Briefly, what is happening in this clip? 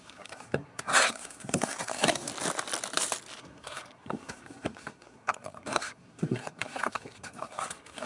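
Foil trading-card packs crinkling and rustling in irregular bursts as they are handled and pulled out of an opened box.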